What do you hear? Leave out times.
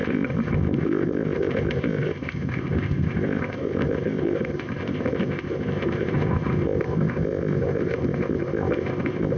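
Underwater sound picked up by a diving camera: a steady, rumbling, gurgling wash of water with the bubbles of scuba divers exhaling through their regulators.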